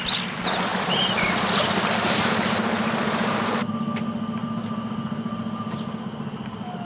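Creekside outdoor ambience: a few bird chirps at the start and the rush of running water, which cuts off abruptly about three and a half seconds in, over a steady low hum. Long held tones come in for the second half.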